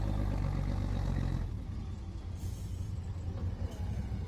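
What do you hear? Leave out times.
DAC 665T 6x6 truck's diesel engine pulling hard under load.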